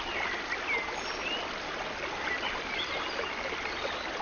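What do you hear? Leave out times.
Shallow mountain creek rushing steadily over stones, with short high chirps and trills now and then.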